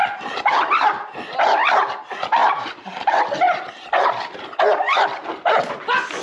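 Pit bull barking hard and fast, a little over two barks a second, some with a whining edge: the barking of a protection dog being agitated by a decoy with a stick.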